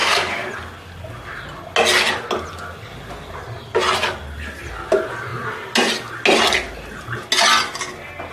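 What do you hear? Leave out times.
A spatula scooping and scraping cooked potato-and-liver sambal around a non-stick wok, dishing it out.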